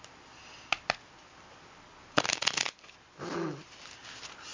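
A deck of playing cards being shuffled by hand: two light taps about half a second in, then the quick flutter of a riffle shuffle about halfway through.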